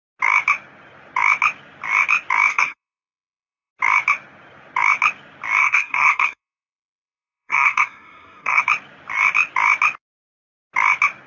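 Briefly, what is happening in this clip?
Frog calls repeating in a looped recording.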